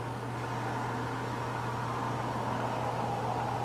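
Steady background hiss with a constant low hum: room tone with no distinct event.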